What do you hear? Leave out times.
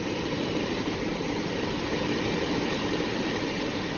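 Bell 206 helicopter's turbine engine and rotor running steadily in flight, heard from inside the cabin.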